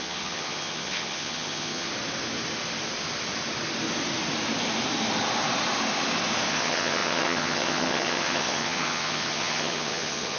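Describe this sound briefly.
Pressure washer spraying water over a car's engine bay.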